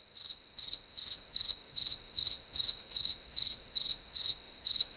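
Cricket chirping: a short, high chirp repeated evenly about two and a half times a second.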